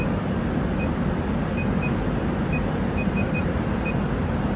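Touchscreen control-panel key beeps: about nine short, identical high beeps at uneven intervals as digits are keyed in. Under them runs a steady machine hum.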